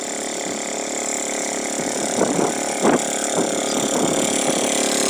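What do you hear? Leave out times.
Single-cylinder diesel engine of a two-wheel hand tractor running steadily under load as it ploughs through deep paddy mud, growing gradually louder as it comes closer.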